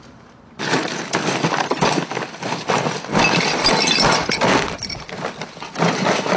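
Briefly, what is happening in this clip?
Rubble of bricks and debris clattering and crashing out of a tipped barrel onto pavement, a long stream of knocks and breaking sounds.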